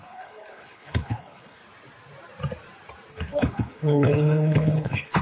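Computer keyboard keystrokes, scattered single clicks and short runs of clicks as a word is typed slowly. A brief hummed voice, just under a second long, about four seconds in.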